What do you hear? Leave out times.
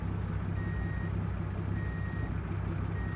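Heavy truck engine running steadily.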